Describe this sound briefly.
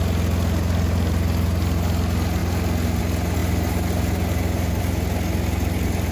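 Large engine idling steadily, a low even hum.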